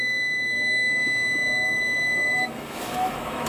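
A multimeter's continuity beeper sounds one steady high beep for nearly three seconds as the new universal furnace pressure switch closes, which is too soon in its adjustment. Under it the combustion blower motor spins up, a faint rising whir with a growing rush of air.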